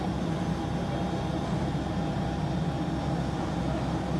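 Steady drone of an airport apron beside a parked Airbus A320: a low rumble with a few faint steady whining tones, the kind of noise made by the aircraft's systems and ground equipment while it stands at the gate.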